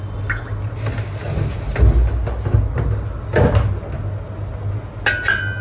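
Kitchen handling noises around a stainless steel pot of greens: a dull thump, a sharp knock, then two quick metallic clinks that ring briefly, over a steady low hum.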